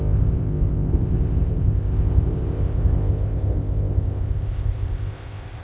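Wind buffeting the microphone over the rush of the boat's white wake and the low rumble of its engines; the rumble eases a little near the end.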